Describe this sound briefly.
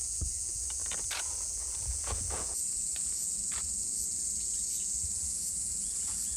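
A steady, high-pitched chorus of summer insects, with occasional sharp clicks and snaps.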